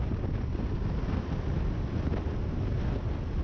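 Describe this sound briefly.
Racing kart engine running hard, with wind buffeting the onboard camera's microphone.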